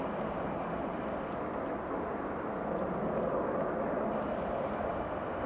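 Steady drone of a distant engine, an even low rumble with no sharp strikes in it.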